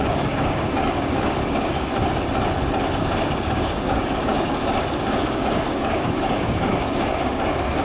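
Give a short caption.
Class 751 diesel-electric locomotive's six-cylinder ČKD engine idling steadily at a standstill. The engine note is even and unchanging, with no change in revs.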